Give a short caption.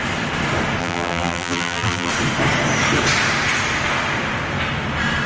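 Ball hockey game sounds in a large, echoing indoor rink: distant players' voices and play noise over a steady rumble.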